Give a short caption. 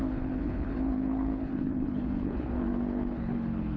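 Kawasaki Ninja 400's parallel-twin engine running steadily at cruising speed in sixth gear, its pitch easing gently up and down with the throttle, over wind rumble on the microphone.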